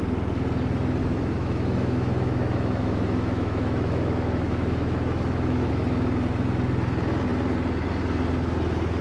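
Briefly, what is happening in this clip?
Riding lawn mower engine running loud and steady at a constant speed while mowing grass.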